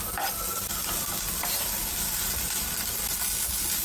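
Green beans and tempeh sizzling in oil in a frying pan with sautéed spice paste. Scattered light clicks and scrapes come from the knife on the cutting board and the spatula stirring in the pan.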